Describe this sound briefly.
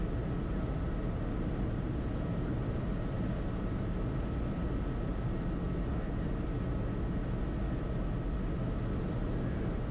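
Helicopter engine and rotor running steadily: a constant loud drone with a thin, steady high whine over it.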